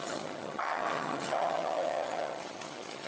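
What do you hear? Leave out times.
Bowling alley din: background chatter and lane noise.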